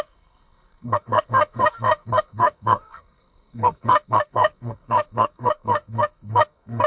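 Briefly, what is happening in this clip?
Canada goose calls blown by hand.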